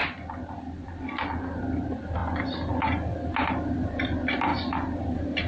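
Irregular sharp clicks and taps of plastic LED bulb parts being handled, the bulb housing and its small circuit board, over a steady low hum.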